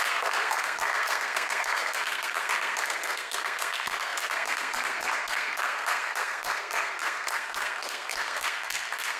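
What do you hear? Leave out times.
Audience applauding, a dense patter of many hands clapping with individual claps standing out.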